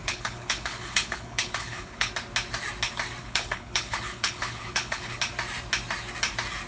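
Cats licking a lickable paste treat off a toy forklift: a fast, irregular run of small clicks, several a second.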